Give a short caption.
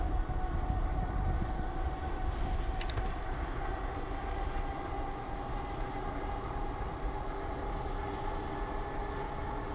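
Steady whine that slowly rises in pitch over heavy wind rumble, the running noise of a fast ride.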